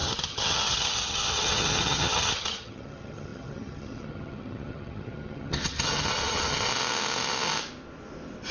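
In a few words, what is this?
welder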